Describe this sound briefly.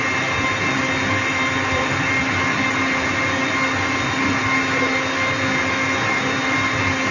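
Electric countertop blender running steadily at full speed, blending milk and Nutella into a milkshake, with a steady whine over the motor noise.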